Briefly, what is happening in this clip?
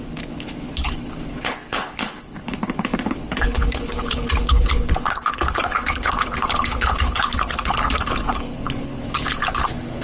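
Food-prep sounds in a kitchen.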